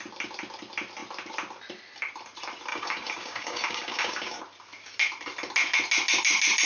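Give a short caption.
A fork beating egg, sugar and flour batter in a ceramic mug.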